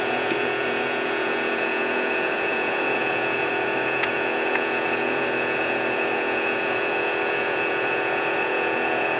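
Sun Joe pressure washer running steadily, spraying soap through a foam-cannon bottle on the wand: a constant motor hum mixed with the hiss of the spray, with two faint ticks about halfway through.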